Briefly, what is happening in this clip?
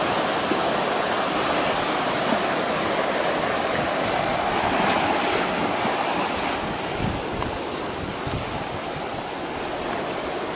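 Small sea waves breaking and washing over sand and rocks in a steady surf.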